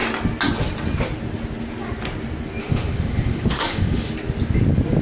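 Stainless steel bowls and a metal grater clinking and knocking as peeled sweet potatoes are washed and moved from bowl to bowl, with a few sharp clinks, one about four seconds in.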